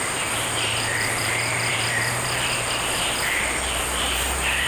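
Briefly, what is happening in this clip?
Crickets and other night insects chirping steadily, with repeated short chirps, rapid trills and a constant high whine.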